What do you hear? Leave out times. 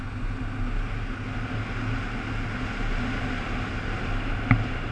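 Sport motorcycle running through town traffic, heard from a camera on the bike, with wind noise.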